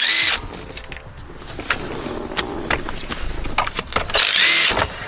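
DeWalt 20V cordless drill-driver spinning out the bolts that hold a Ford Mustang's stock shifter, in two short whirring bursts: one at the start and one about four and a half seconds in.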